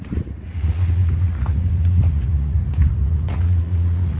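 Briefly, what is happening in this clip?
Low, steady engine rumble of a large truck.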